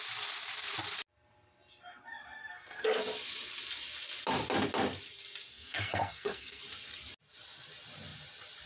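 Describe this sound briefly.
Diced potatoes and carrots frying in hot oil in a nonstick frying pan.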